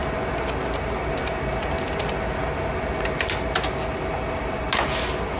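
Keys clicking on an ultrasound machine's console: a few light taps, then several louder clicks in the second half, over a faint steady hum.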